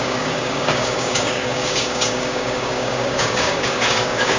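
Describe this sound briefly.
Kitchen clatter.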